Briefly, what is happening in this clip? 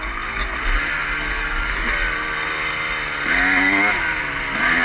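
Honda CR250 two-stroke dirt bike engine under way on a rough descent.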